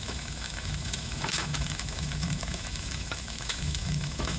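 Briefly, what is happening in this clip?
Pork belly skewers sizzling on the wire rack of an electric grill above its glowing coil, a steady faint hiss broken by a few sharp clicks and pops.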